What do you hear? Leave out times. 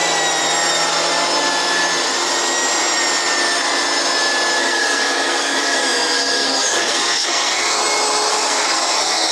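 Table saw motor running with a faint, steady whine that drifts slightly in pitch as the blade rips walnut and maple into strips.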